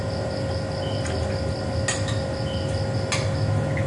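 Cricket chirping steadily in a fast, even pulse, with a couple of faint sharp clicks.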